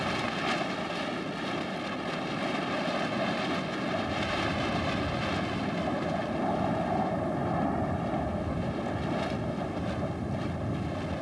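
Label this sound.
wind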